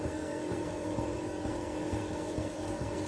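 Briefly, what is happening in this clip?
A steady low hum made of several fixed tones over a faint even hiss.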